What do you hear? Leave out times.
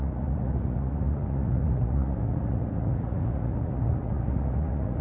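A passenger boat's engine running steadily, a loud, even low rumble heard from on board.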